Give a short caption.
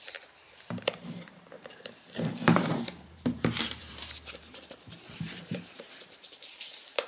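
Fingers picking and tugging at the paper seal of a sealed iPhone 13 Pro box.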